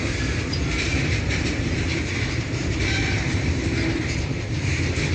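BTPN petroleum tank wagons of a freight train rolling past on the rails: a steady low rumble of wheels and running gear, with a higher squeal that comes and goes.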